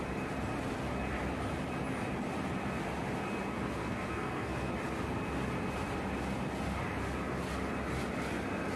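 Loud, steady engine-room machinery noise from a tanker underway, its engines and auxiliary machinery running together as one roar, with a faint steady whine.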